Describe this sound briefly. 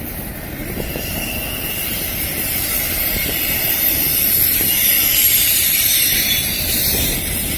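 Intermodal freight train's well cars rolling past: a steady rumble of steel wheels on the rails.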